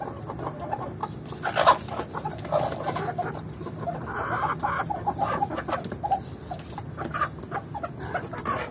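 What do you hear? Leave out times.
A flock of Swedish Flower chickens clucking and calling, with many short overlapping calls and a few louder ones now and then.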